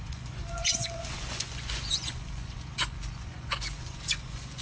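Macaques giving short, high squeaks, about half a dozen spread over a few seconds. The loudest comes about a second in and briefly holds its pitch. A steady low hum runs underneath.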